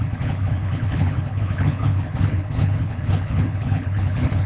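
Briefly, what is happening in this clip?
Twin-turbo billet Ford Coyote V8 drag engine idling with a low, choppy note.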